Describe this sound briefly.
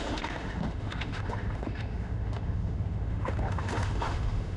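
A hooked trout splashing at the water's surface close to the bank as it is reeled in, a few short sloshes and splashes. Under them runs a steady low rumble of wind on the microphone.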